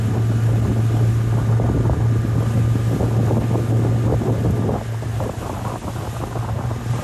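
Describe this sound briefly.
A speedboat's outboard motor running steadily at speed as it tows, a constant low drone, with wind buffeting the microphone and the rush of the wake.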